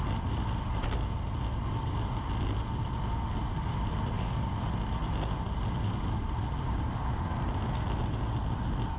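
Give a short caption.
Wind rushing over a bike-mounted GoPro's microphone at racing speed, mixed with tyre and road noise: a loud, steady low rumble with a thin steady hum above it.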